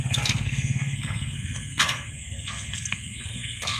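Bare steel rims of a bicycle with its tyres removed, rolling over brick paving: a fast, continuous rattle that thins out after about two seconds, with one sharp knock about two seconds in.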